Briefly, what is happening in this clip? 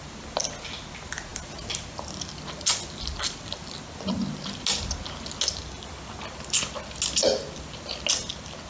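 A child chewing and slurping ramen noodles and sausages.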